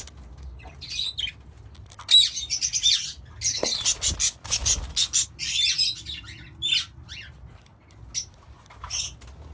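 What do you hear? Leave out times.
Caged parakeets chirping and squawking in many short, high calls.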